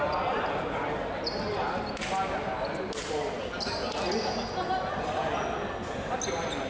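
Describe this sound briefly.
Players' voices calling and chatting in an echoing indoor sports hall.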